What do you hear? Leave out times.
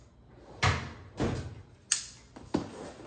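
Handling noises from a cardboard box and a folding knife.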